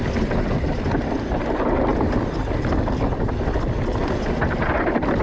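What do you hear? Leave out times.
Wind rushing over the microphone of a camera riding on a mountain bike, with the knobby tyres rumbling over a dry dirt singletrack and the bike rattling over bumps and roots throughout.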